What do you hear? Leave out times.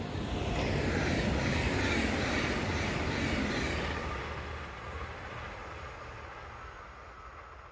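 A train passing by.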